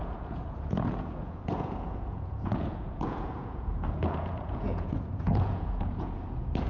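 Padel rally: a ball is struck back and forth by rackets and bounces on the court, giving about nine sharp knocks at uneven intervals.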